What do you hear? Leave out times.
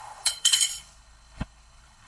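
Metal spoon and fork clinking and scraping against a ceramic plate and a stainless steel pot as food is served and eaten, in scattered, irregular clinks.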